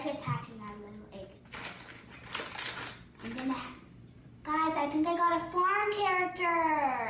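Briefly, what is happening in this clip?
A young girl's voice, squealing and talking on and off without clear words, with crinkling and tearing as a small blind-bag packet is opened by hand.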